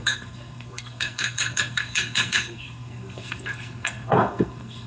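Metal spoon clinking rapidly against a small glass bowl while stirring a wet egg-and-potato mixture, about six clinks a second, then a single louder knock about four seconds in.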